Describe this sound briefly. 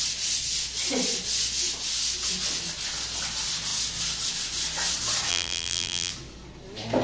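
Two people sanding walls by hand with sandpaper.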